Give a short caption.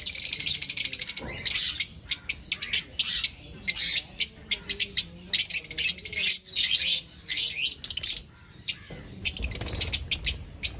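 A flock of African lovebirds chattering: many shrill, rapid chirps and squawks from several birds at once, calling over each other almost without pause.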